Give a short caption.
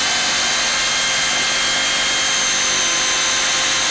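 Parkside PSTK 800 C3 800 W barrel-grip jigsaw running continuously while cutting a curved line.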